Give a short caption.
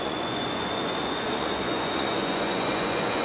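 Full-scale automotive wind tunnel running up to test speed.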